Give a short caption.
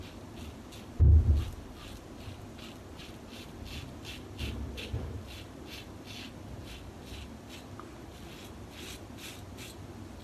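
Gillette Fatboy double-edge safety razor with a Treet blade scraping through lathered stubble in many short, faint strokes.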